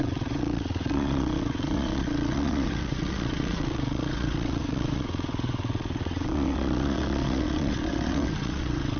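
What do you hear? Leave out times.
Off-road dirt bike engine running and revving up and down as it is ridden over trail, loud and continuous.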